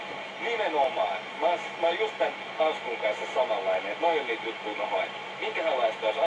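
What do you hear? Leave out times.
Finnish talk from a radio in the room, continuous and thin-sounding, with no bass or treble.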